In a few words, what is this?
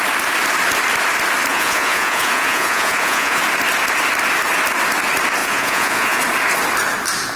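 audience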